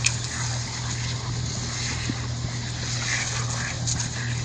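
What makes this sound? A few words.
lawn sprinkler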